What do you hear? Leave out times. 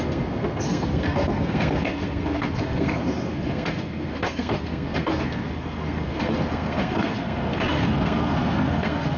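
Express passenger coaches rolling past at speed, the wheels clacking sharply over rail joints.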